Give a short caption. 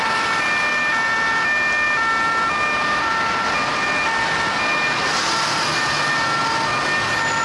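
Heavy motorway traffic noise.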